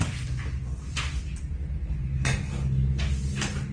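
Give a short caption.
Cardboard jigsaw puzzle pieces being picked up and set down on a wooden floor: a few light, irregular taps and clicks, over a steady low hum.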